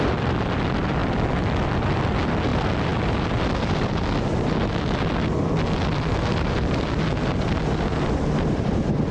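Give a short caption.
Kawasaki Ninja ZX-10R's inline-four engine running while cruising on the road, largely buried under heavy wind noise on the microphone.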